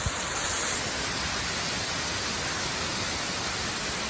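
Steady, even rush of a small forest waterfall, with one brief thump near the start.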